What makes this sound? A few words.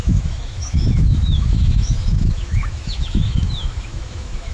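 water splashing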